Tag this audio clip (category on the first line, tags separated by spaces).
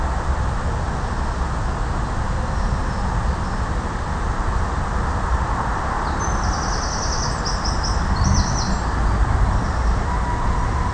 Soundscapes > Nature
natural-soundscape soundscape alice-holt-forest raspberry-pi nature meadow field-recording phenological-recording